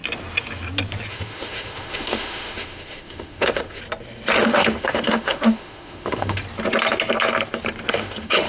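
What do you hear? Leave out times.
Irregular metallic clicks and light taps, bunched into short clusters, as a fuel injector with its seal plate and copper washer is handled and fitted into a diesel engine by hand.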